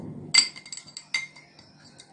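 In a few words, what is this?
glass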